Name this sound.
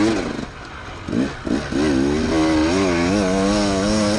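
motorcycle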